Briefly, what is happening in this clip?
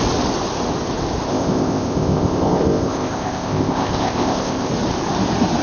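Sea surf breaking and washing against a rocky shore: a steady rush of water with a few louder surges as waves come in.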